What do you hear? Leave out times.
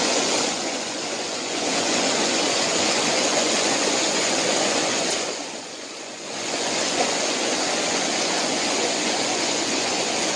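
Rocky stream rushing over rocks: a steady, loud rush of white water, briefly dipping a few times.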